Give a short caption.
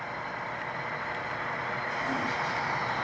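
Sound-equipped HO-scale model diesel locomotives running on a layout, their sound decoders giving a steady engine and rumble that fades in and grows louder.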